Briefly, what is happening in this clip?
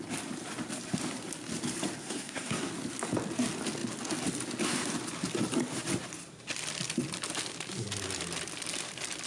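Clear plastic bag crinkling and rustling as a boxed car stereo head unit is lifted out and unwrapped, with scattered small handling clicks.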